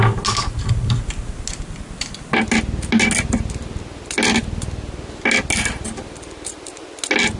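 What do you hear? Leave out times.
Split ferrite beads being pried out of their plastic packaging with a pocket knife: a string of sharp, irregular plastic clicks and snaps, with hard clacks as the beads are set down on the workbench.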